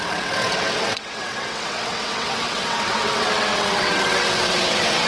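An engine running steadily over outdoor background noise, its pitch sliding slowly downward. About half a second in, the sound cuts off sharply and comes back at a lower level.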